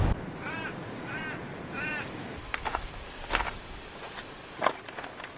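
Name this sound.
crow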